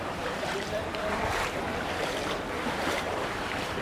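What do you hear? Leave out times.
Steady outdoor noise of the flooded Ganga's moving water, with wind buffeting the microphone and faint voices in the distance.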